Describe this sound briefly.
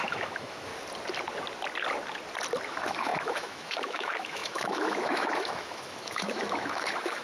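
Kayak paddle strokes: a double-bladed paddle dipping and splashing in calm water at an uneven pace.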